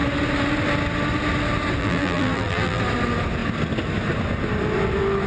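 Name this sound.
race car engine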